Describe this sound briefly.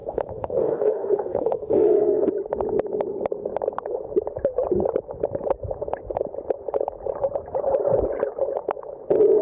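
Underwater sound picked up by the camera: a steady crackle of many small clicks.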